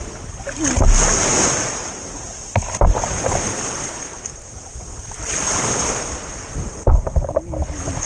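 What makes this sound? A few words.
lake waves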